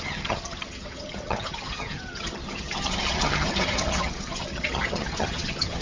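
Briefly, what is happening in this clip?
Water poured from a bowl into a plastic watering can, splashing and trickling.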